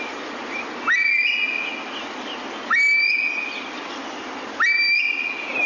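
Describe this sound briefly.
Birds chirping and calling.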